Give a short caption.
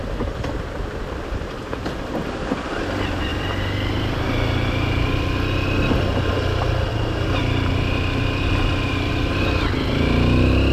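Honda XR150L's single-cylinder four-stroke engine running under way, with wind noise.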